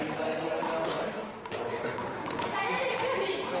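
Indistinct chatter of several people in a gym hall, with a few light taps.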